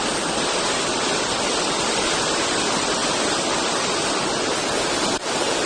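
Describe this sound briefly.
Steady rushing of a river in heavy flood: an even, unbroken hiss of water.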